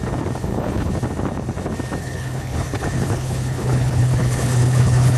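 OXE 150 hp diesel outboard driving a rigid inflatable boat under way, with wind buffeting the microphone. About one and a half seconds in, a steady engine hum comes up and grows louder.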